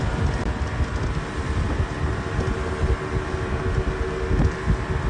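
Motorboat running at speed across open water: a steady engine drone under a loud, choppy rush of wind buffeting the microphone.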